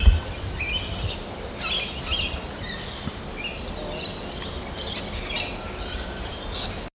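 Many small birds chirping and calling, short high notes and trills overlapping, over a low rumble. The sound starts with a low bump and cuts off abruptly.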